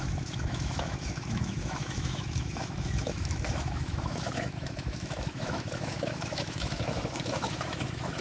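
A pair of bullocks ploughing a flooded paddy field: hooves and the wooden plough squelching and splashing through wet mud, with water trickling and sloshing, over a steady low rumble.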